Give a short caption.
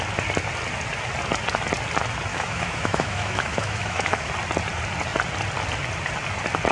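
Rain falling on tree leaves.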